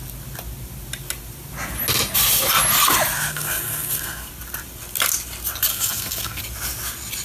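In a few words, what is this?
cardboard figure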